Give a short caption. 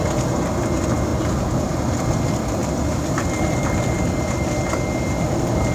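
Golf cart in motion.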